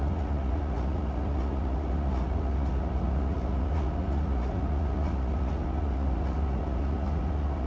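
Steady low machine hum and rumble, unchanging throughout, with a few faint scattered ticks over it.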